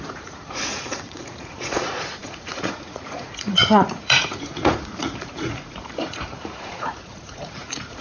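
A person eating with knife and fork: soft chewing and light clicks of cutlery against a plate, with a brief sound of her voice and a sharp click about three and a half seconds in.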